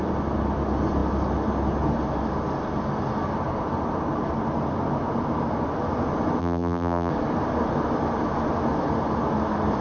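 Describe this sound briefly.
Supercharged 3.8-litre V6 of a top-swapped Buick Regal with an Eaton M90 blower, heard from inside the cabin while driving, over steady road noise.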